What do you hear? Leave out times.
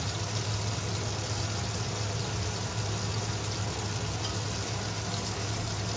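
Seasoned beef steak sizzling as it sears in oil in a nonstick frying pan.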